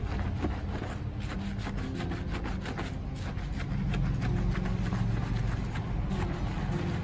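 Hands scrubbing a shampoo-lathered scalp: wet squelching of the foam with many small crackles, over a steady low rumble.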